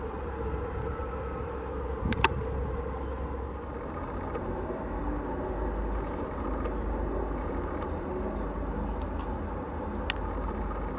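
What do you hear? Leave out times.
Airbus A321's CFM56 jet engines idling as it taxis, a steady whine over a low rumble.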